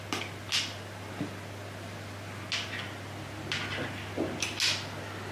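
Spoon clicking and tapping against a glass jar as thick plum butter is spooned and packed into it: a string of short sharp taps. Near the end comes a louder, duller knock of the glass jar on the wooden cutting board.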